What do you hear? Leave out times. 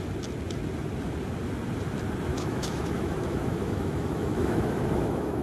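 Ocean surf breaking and washing onto a stony beach, the rush swelling and easing with each set of waves, with wind buffeting the microphone.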